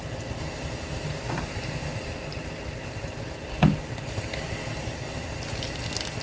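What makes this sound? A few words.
simmering stew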